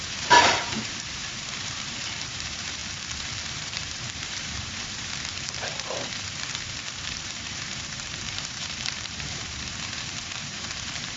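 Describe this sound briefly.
Noodle and vegetable filling sizzling steadily in a non-stick wok over a gas flame.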